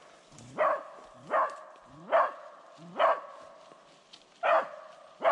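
Beagle barking at a rabbit holed up in a log. Six sharp barks come roughly three-quarters of a second apart, with a short pause midway.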